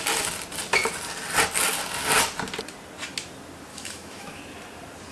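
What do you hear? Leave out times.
Large kitchen knife cutting down through a frozen yogurt bar and its crunchy nut-and-oat granola base.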